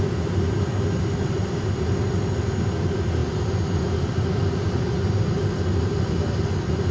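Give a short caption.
Airbus A320 flight-deck noise on final approach with the landing gear down and flaps at full: a steady rumble of airflow and jet engines at approach thrust, with a faint high steady tone above it.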